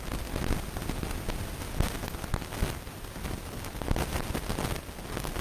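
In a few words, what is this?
clicks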